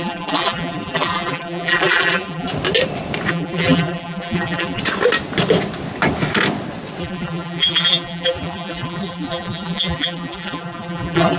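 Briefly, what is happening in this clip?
Irregular clinks and taps of a glass jar, its screw lid, a metal spoon and a mug being handled and set down on a camp table, a few of them ringing briefly.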